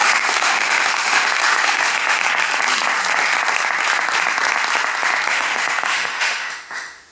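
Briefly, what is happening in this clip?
Concert audience applauding after a solo piano piece.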